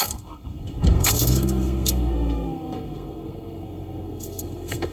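2011 Toyota Camry LE cold start, heard from inside the cabin: the starter cranks briefly, the engine catches about a second in and runs up loudly, then settles near the three-second mark into a steady fast cold idle.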